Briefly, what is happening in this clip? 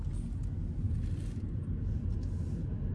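Road noise inside a moving car's cabin: a steady low rumble of engine and tyres, with a few brief clicks and rattles.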